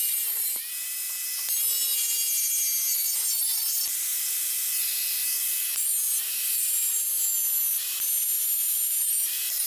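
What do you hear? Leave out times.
Angle grinder with a thin cut-off disc cutting stainless steel sheet: a steady high motor whine over the hissing grind of the disc in the metal, broken by a few sudden jumps in the sound.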